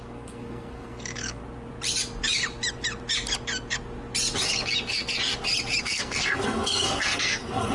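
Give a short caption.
Green-cheeked conures squawking.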